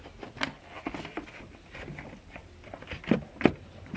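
Plastic air filter housing cover being pressed down and clipped shut over a new filter: a scatter of light knocks and clicks, with two louder clicks close together about three and a half seconds in.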